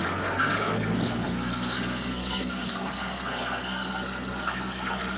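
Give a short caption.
Steady, evenly pulsing chorus of insects such as crickets or cicadas, with a few short bird calls now and then over a low steady hum.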